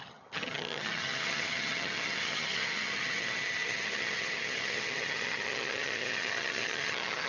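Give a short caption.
Corded circular saw ripping a long cut through a sheet of plywood.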